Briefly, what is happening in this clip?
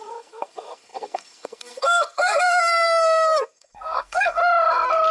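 A rooster crowing over and over.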